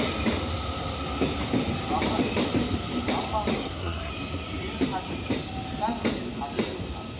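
Electric commuter train running out along the platform, its wheels clicking irregularly over rail joints under a steady high wheel squeal and a low running rumble.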